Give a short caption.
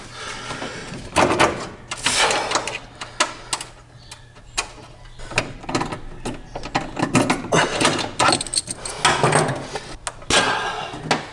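Irregular clicks, scrapes and light knocks of hand-tool work as a mounting bolt is worked into a rivnut behind the heater unit under the dash; the bolt keeps going in cross-threaded, in a rivnut thought to be stripped.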